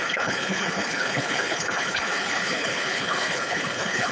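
Tarot deck being shuffled by hand: faint rustle of the cards sliding against each other, with a few soft clicks.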